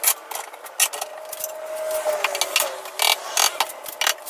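Scattered light clicks and knocks, about ten of them, of plywood cabinet panels being handled and shifted against the bar clamps holding them on a workbench.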